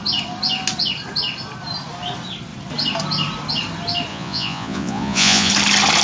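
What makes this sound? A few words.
bird, water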